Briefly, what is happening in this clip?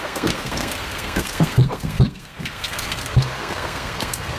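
Steady rain, with scattered sharp knocks and drops.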